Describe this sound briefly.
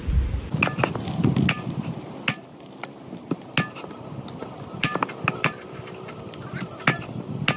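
Heavy knife chopping meat on a wooden block.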